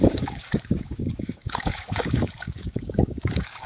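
A large jack thrashing at the surface beside a boat, throwing up a run of irregular splashes as it is gripped and held, with the loudest splash just after the start.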